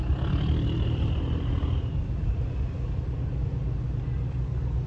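Boat engine running with a steady low rumble, heard close by on the water.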